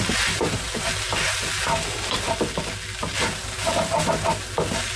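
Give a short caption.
Fried rice with chicken and shrimp sizzling in a wok while a wooden spatula stirs and scrapes it, with frequent knocks against the pan.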